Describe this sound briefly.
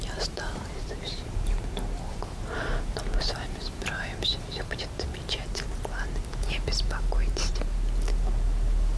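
A woman whispering close to the microphone, with frequent small mouth clicks between the soft, breathy words.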